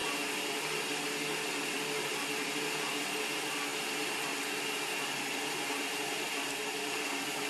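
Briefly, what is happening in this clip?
Electric stand mixer motor running steadily at speed while mixing biscuit dough in its steel bowl, with a constant hum.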